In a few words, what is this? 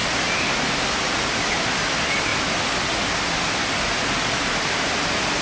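background noise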